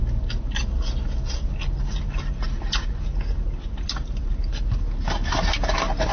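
Scattered light crinkles and clicks of paper being handled, a few sharper ones near the end, over a low steady hum.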